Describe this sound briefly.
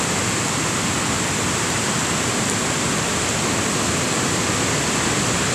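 Rain falling steadily on trees and leafy undergrowth, a dense, even hiss.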